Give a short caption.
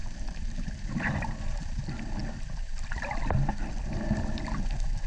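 Muffled water sound heard from underwater: an uneven low rushing and gurgling of moving water.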